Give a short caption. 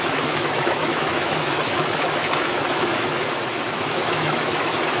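Mountain stream water rushing steadily over rock.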